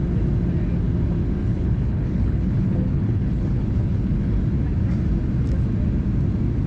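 Steady, low rumble of a Boeing 737-800's CFM56-7B jet engines and the airflow over the fuselage, heard inside the passenger cabin.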